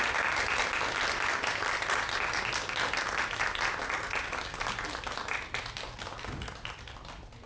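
Audience applauding, full at first and gradually dying away over about seven seconds.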